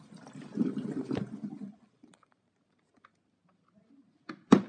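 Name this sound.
handheld vacuum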